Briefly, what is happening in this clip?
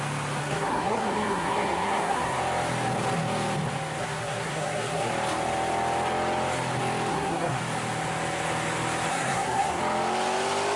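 Mercedes-Benz C63 AMG's 6.2-litre V8 with a full Innotech Performance Exhaust, heard from inside the cabin while driving, its pitch rising and falling as the car accelerates, shifts and eases off.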